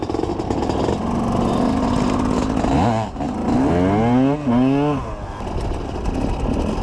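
Two-stroke KTM EXC enduro motorcycle engine running under a steady low rumble, revving up twice in quick rising sweeps about halfway through as the bike accelerates along a dirt track.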